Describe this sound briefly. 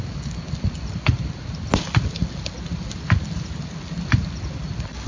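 Small wood campfire crackling.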